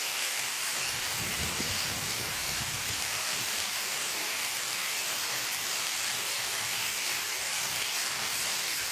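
Rows of spool-carrier braiding machines running together for shoelace cord, a loud, steady mechanical noise with no let-up.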